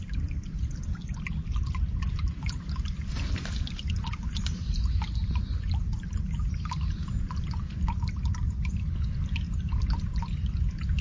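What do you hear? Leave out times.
Shallow creek water trickling and dripping over stones and gravel, a steady stream of small splashes, over a steady low rumble.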